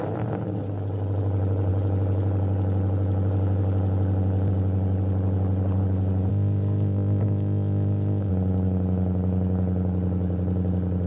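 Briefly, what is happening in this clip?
Stroked 3.3-litre Vulcan V6 with a performance camshaft, heard through an aftermarket exhaust with a Jones Flow Pack muffler and open chrome tips, being cold-started. The starter cranks briefly.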